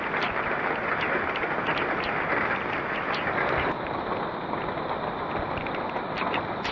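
Heavy rain pouring down in a forest: a steady hiss with sharp drop hits close by now and then.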